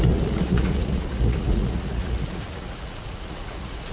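Low rumble of thunder with rain, fading away gradually.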